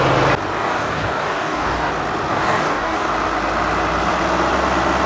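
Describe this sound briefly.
County 1124 Highland Bear four-wheel-drive tractor's diesel engine running steadily as the tractor works.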